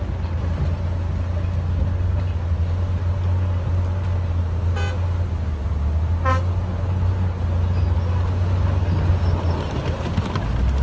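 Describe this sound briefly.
Heavy dump truck diesel engines running in a deep, steady rumble as the trucks tip loads of rock and soil. A few short, sharp sounds stand out now and then.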